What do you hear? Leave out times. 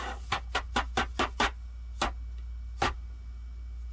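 A deck of tarot cards being shuffled by hand: three short rustling bursts of cards sliding against each other.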